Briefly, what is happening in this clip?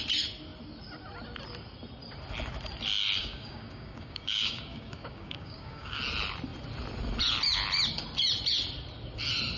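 Flock of rose-ringed parakeets calling.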